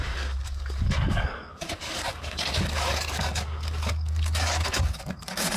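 Polystyrene insulation board rubbing and scraping against a brick wall as it is pressed and shifted into place by hand, in irregular bursts with a quicker run of rasping strokes near the end.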